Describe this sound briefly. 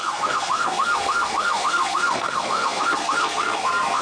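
Escort siren in fast yelp mode.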